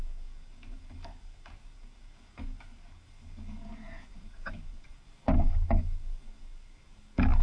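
Light clicks and knocks of a thin white plastic armour piece being handled and turned over on a countertop, with three louder knocks in the second half.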